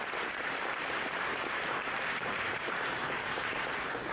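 Banquet audience applauding steadily.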